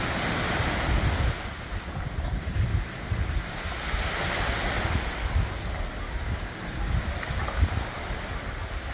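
Seaside wind gusting on the microphone with a low rumble, over a wash of small waves on the beach that swells and eases in slow surges.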